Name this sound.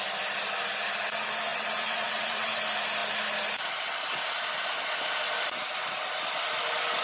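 band saw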